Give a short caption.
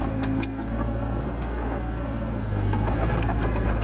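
Diesel engine of earthmoving machinery running steadily under a constant rattle of small clanks.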